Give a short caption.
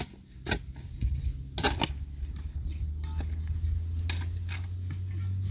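Metal shovel blade digging into stony earth.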